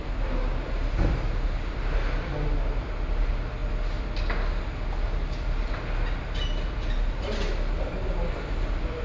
Art Center, Kaohsiung City - Construction Exhibition
Construction Exhibition
Sony PCM D50+ Soundman OKM II